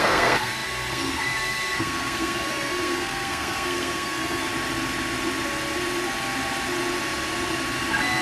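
Ender-3 Pro 3D printer converted to a vinyl cutter, running a cutting path: its stepper motors whine in short tones that step up and down in pitch as the head traces a circle, over a steady higher hum.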